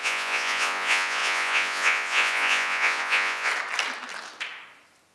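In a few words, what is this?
audience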